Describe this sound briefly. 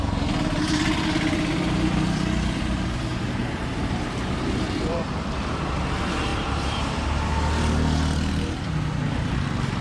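Roadside traffic noise.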